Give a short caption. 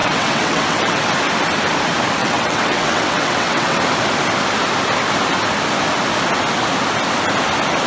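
River rapids.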